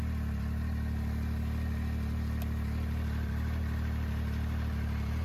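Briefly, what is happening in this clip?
Arctic Cat Bearcat XT 7000 snowmobile's fuel-injected 1049 cc three-cylinder four-stroke engine idling steadily.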